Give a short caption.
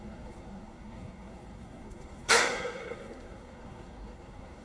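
Toyota forklift engine running with a steady hum while it holds the steel arched frame over the trailer.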